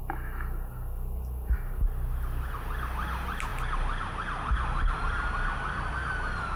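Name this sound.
siren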